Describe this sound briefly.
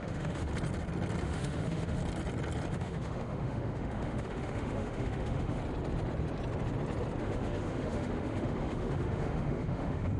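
Spinning cloth brushes of a Belanger mini tunnel car wash scrubbing and slapping against the car's glass and body, with water spray and machinery hum, heard from inside the car.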